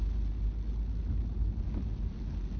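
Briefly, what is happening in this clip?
Steady low rumble of a car driving on a wet road, engine and tyre noise heard from inside the cabin.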